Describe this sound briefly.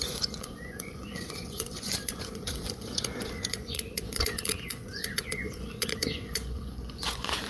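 Small sticks and twigs crackling as they burn in the chimney firebox of a Ghillie Kettle, with irregular sharp pops scattered throughout.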